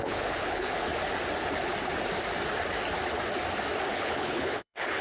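Shallow mountain stream running over rocks: a steady rush of water that cuts out for a split second near the end.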